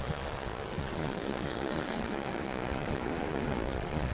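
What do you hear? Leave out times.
Wind buffeting the microphone over small sea waves washing and splashing against the rocks and concrete tetrapods of a seawall, a steady rushing noise with gusty low thumps.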